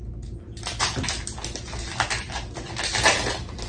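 Foil wrapper of a Pokémon trading-card booster pack crinkling as it is torn open and the cards are pulled out, loudest about three seconds in.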